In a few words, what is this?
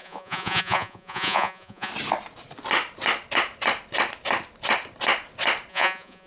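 knife chopping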